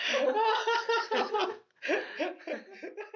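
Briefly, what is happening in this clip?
Several young men laughing at a teasing jibe.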